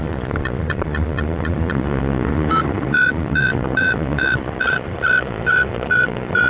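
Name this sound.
variometer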